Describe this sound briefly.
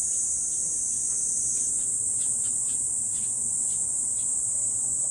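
Insects shrilling in one continuous, loud, high-pitched drone.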